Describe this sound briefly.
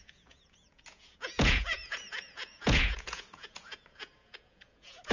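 Four loud thuds at uneven intervals, with short high chirps in the gaps between them.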